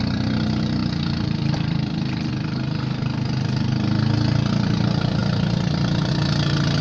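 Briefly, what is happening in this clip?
An engine running steadily, its pitch drifting up and down.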